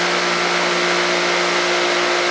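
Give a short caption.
Pressure washer running steadily with a hissing spray.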